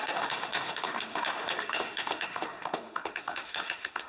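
A small audience applauding: a scatter of separate hand claps, dense at first and thinning out toward the end.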